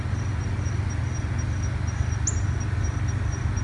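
A high, thin insect trill, pulsing evenly without a break, over a steady low background rumble, with one brief high chirp about halfway through.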